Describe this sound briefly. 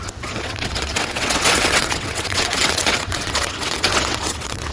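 Clear plastic bags crinkling and rustling as a hand pushes through beaded necklaces hanging in them, in an irregular run with a couple of brief lulls.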